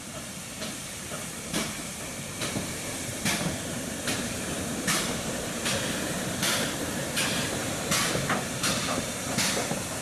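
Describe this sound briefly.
GWR 5700-class pannier tank steam locomotive 4612 working slowly past at close range.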